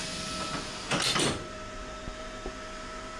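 A suburban train's sliding passenger doors closing, shutting with a thud about a second in, over a steady hum.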